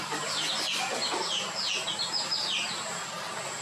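Small birds chirping in a quick run of short, falling high notes, with a few lower calls in the first second or so.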